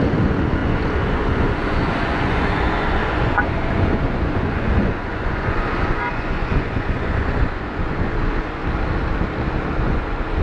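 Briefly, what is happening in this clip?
Wind and road noise rushing steadily over the microphone of a moving motorbike.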